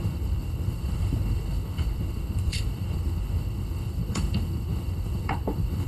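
A handful of sharp clicks and taps from hands working a newly installed 12-volt outlet panel and the tools beside it, the loudest a bit under three seconds in, over a low steady hum.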